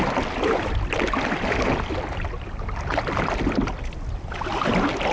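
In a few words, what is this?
canoe paddle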